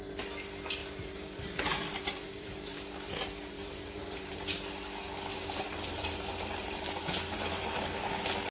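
Breaded cauliflower cutlet deep-frying in hot oil in a kadai: a steady sizzle with scattered crackles and pops, over a low steady hum.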